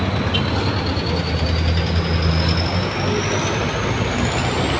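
Diesel engine of a loaded cargo truck running under load as it drives past close by, with a steady low drone. A thin high whistle climbs steadily in pitch throughout.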